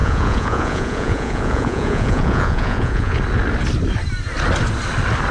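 Wind rushing over the microphone and knobby tyres rolling on packed dirt as a mountain bike descends a jump line at speed: a steady rushing noise, heaviest in the low end.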